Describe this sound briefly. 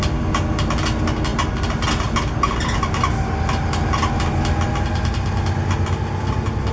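Volvo B7TL double-decker bus under way, heard from the upper deck. Its diesel engine drones steadily, its pitch slowly rising and falling with speed, over road noise, with frequent small clicks and rattles from the body and fittings.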